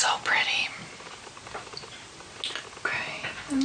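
A woman's soft, mostly whispered speech under her breath, with a short click partway through; a spoken word starts just before the end.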